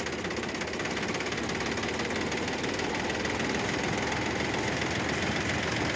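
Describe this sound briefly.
Sonalika tractor's diesel engine running steadily while it drives a Gobind thresher through the PTO.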